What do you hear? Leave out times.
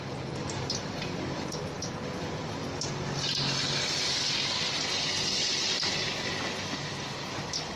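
Battered kepok banana slices deep-frying in hot oil in a wok.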